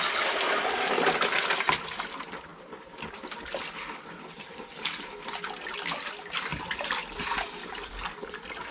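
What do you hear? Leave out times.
Water poured off soaked seeds from a plastic basin into another container.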